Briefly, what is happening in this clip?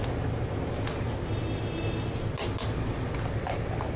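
Small hollow plastic toy pieces handled and set down: scattered light clicks and taps.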